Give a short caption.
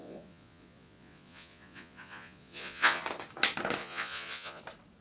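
Fingers brushing softly over glossy catalogue pages.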